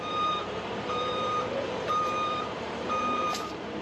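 Heavy-equipment backup alarm beeping about once a second, each beep about half a second long, over an engine running steadily. A single sharp click about three and a half seconds in.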